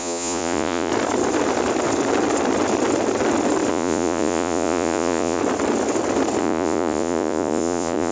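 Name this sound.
vehicle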